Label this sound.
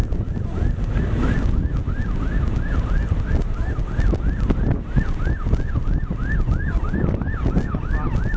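siren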